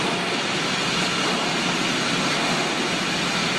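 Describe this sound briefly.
Steady machinery hum and hiss in a brewhouse.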